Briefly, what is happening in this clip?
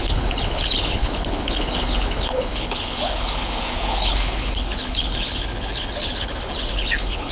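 Outdoor ambience: small birds chirping now and then over a steady low wind rumble on the microphone.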